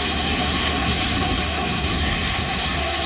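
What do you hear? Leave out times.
Excavator engine running steadily with a whine from its hydraulics as it powers a rock-splitter attachment set into a drill hole in the rock.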